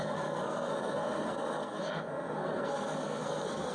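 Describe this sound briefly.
Steady machine-like hum over a hiss.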